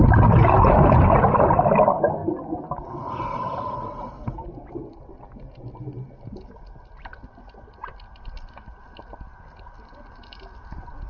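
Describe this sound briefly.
Underwater sound on a diver's camera.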